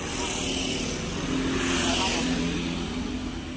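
A motor vehicle passing close by: its engine and road noise swell to a peak about two seconds in and then fade, over a steady low traffic rumble.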